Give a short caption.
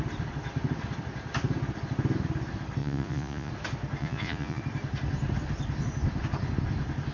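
Motorcycle and auto-rickshaw engines idling in a steady low rumble at a closed railway level crossing. Scattered sharp metallic clicks and clanks come from the hand-cranked gate winch being worked.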